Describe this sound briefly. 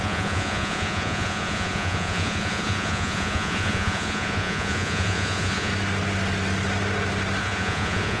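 Heavy earthmoving machinery's diesel engine running steadily under work.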